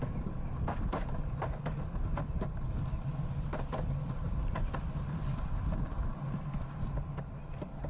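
Longboard wheels rolling over a concrete path: a steady low rumble, with sharp clicks roughly once or twice a second as the wheels cross the joints between slabs. Near the end comes a loud, hissing scrape.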